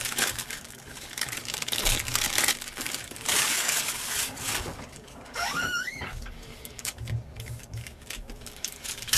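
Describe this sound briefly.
Foil trading-card pack wrappers being crinkled and torn open by hand, in irregular bursts of crackling.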